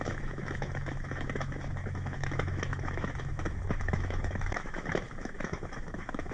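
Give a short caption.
Underwater sound picked up through a camera housing on the seabed.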